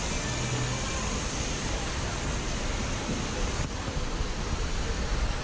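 Steady rush of running water, a loud even noise that grows louder about three and a half seconds in.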